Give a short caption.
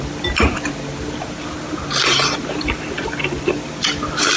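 A person chewing and smacking on peeled crawfish and shrimp, with scattered small clicks and crunches of shells being picked apart by hand.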